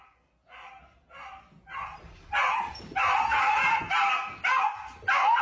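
Dog barking repeatedly, about two barks a second, starting soft and growing louder about two and a half seconds in.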